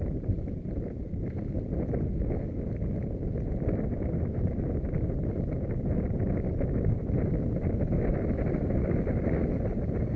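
Wind buffeting the microphone: a continuous, uneven low rumble with no engine tone in it.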